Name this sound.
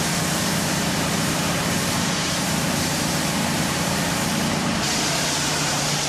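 pressure washer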